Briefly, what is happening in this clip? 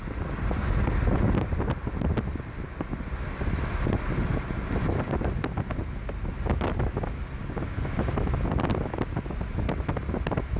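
Car driving along a road, with tyre and engine noise and wind buffeting the microphone in gusts.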